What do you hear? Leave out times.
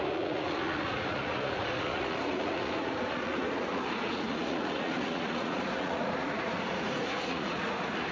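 Lockheed Martin F-35B's F135 jet engine and shaft-driven lift fan running in vertical-landing (STOVL) mode, a loud, steady jet roar as the aircraft hovers and creeps slowly overhead.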